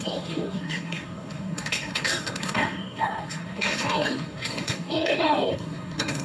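Small stainless steel toy pots, lids and bowls clinking and clanking against each other as they are picked up, stacked and set down, in irregular metallic strikes with a brief ring after each.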